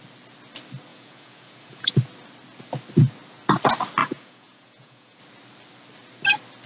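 Light scattered thumps and clicks of cats scuffling and pouncing on a wooden floor, busiest about four seconds in, with a short high squeak about two-thirds of the way through.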